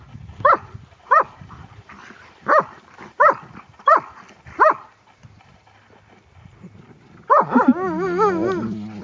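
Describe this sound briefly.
Dogs barking in rough play.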